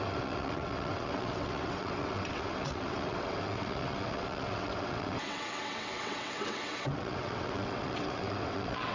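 Electric drive of a rotating ceramic-shell slurry mixer running with a steady hum, with a few small knocks as a wax pattern is worked in the slurry. From about five and a half seconds in, it turns briefly hissier and thinner.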